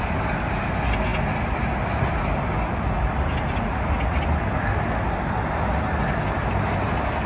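Early-morning city ambience among high-rise apartment blocks: a steady low hum, with short, high chirps from small birds scattered through it, fewer in the second half.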